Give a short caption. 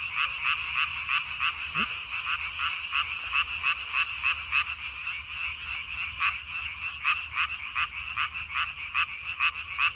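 Japanese tree frog calling at night.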